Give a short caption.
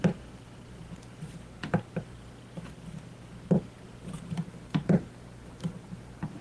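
Irregular clicks and knocks of hard plastic window-fan housing parts and a screwdriver being handled.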